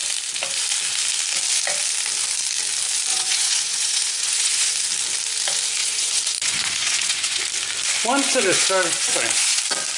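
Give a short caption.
Onion wedges sizzling steadily as they fry in butter in a metal frying pan, stirred with a utensil that clicks and scrapes against the pan now and then.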